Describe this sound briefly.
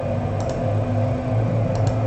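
A few faint, scattered clicks over a steady low electrical hum.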